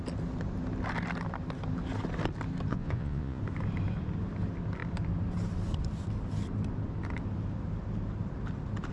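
Plastic tackle box clicking and rattling as it is opened and hooks are sorted through, with short scrapes, over a steady low engine hum.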